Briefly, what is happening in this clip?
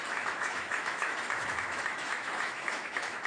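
Audience applauding: many hands clapping at once in a steady stream of claps.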